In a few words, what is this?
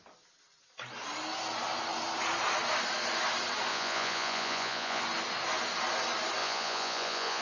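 wet vacuum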